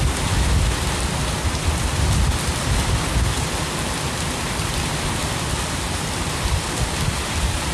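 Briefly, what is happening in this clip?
Steady rain falling.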